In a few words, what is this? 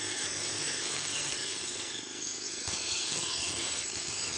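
angle grinder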